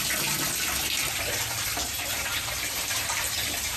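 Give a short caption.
Water running steadily from a wall tap into a plastic basin.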